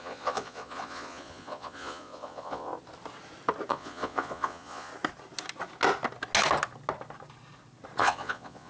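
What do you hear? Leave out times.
Black plastic case of a Fleshlight Launch being pried apart by hand, its snap-fit clips and shell halves clicking, creaking and cracking in irregular clusters of sharp clicks.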